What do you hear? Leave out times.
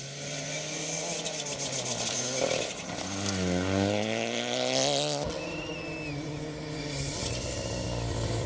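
Rally cars on a gravel stage: engines revving hard and rising and falling through gear changes as they slide through corners and pass by, with gravel and dust thrown from the tyres. Several passes follow one another.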